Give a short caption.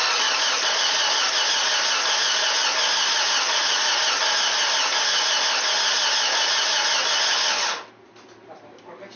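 Starter motor cranking the Mitsubishi Chariot's newly fitted engine on its first start attempt.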